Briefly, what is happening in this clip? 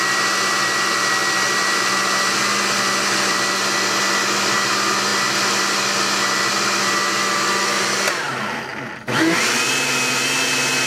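Countertop blender motor running steadily with a whine as it blends spinach, orange and mango into a thick green smoothie.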